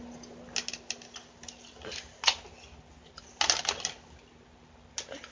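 Irregular light clicks and taps of a phone being handled, the sharpest about two seconds in and a quick cluster around three and a half seconds in.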